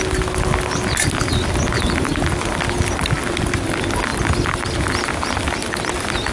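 Rain pattering close to the microphone: many irregular, sharp raindrop taps over a soft hiss. A faint steady hum runs under it and fades about halfway through.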